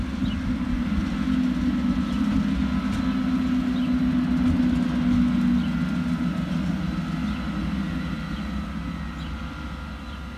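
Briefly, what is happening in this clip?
A Siemens ES64F4 (Class 189) electric locomotive running light past at low speed. Its steady hum.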